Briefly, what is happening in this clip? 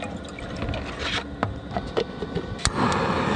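Jetboil canister stove: several clicks of the piezo igniter.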